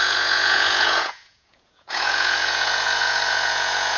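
Pittsburgh 63152 12V portable tire inflator's small piston compressor running loud while pumping up a car tire. It cuts out briefly about a second in, then runs on steadily.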